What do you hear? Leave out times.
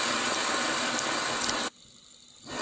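Homemade ball-bearing motor spinning on current passed through its two ball bearings and shaft, with the washed, ungreased bearings giving a loud, steady rattling whir.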